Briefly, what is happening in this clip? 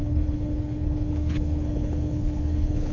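Portable propane grill burning on full gas with its lid shut: a steady low hum carrying a faint constant tone.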